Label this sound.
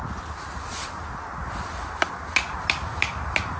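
knocking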